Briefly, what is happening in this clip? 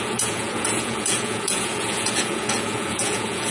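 Nigella seeds and green chillies sizzling in hot mustard oil in a kadai.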